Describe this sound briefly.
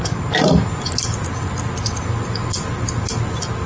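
Small metal parts of a BNC connector clinking and rattling as they are handled, with a few scattered ticks.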